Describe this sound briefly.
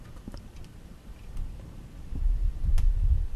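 Small sharp plastic clicks and taps from a model locomotive's body shell and chassis being handled on a work mat.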